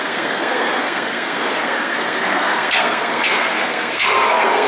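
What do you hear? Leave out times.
Steel wrench and saw bits knocking against a large inserted-tooth circular sawmill blade during a bit change.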